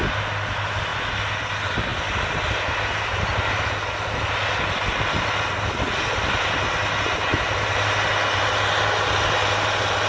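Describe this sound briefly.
Tractor diesel engine running steadily under load while pulling a planter.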